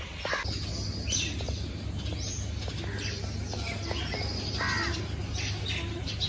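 Birds chirping and calling in short scattered notes, with a crow cawing once about four and a half seconds in, over a steady low rumble.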